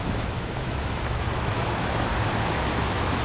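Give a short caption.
Ocean surf: a steady, even rush of waves that starts abruptly, with no breaks or strikes in it.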